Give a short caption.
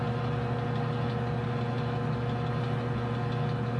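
Metal lathe running steadily with its spindle in reverse, its motor and gearing humming, as a hand-held threading die backs off the freshly cut thread on a tool steel rod.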